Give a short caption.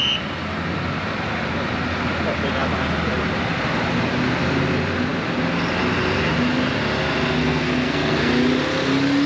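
Turbocharged diesel engine of a Pro Stock pulling tractor at full power as it pulls a weight-transfer sled, with a high turbo whine rising over the engine. The engine pitch climbs, drops.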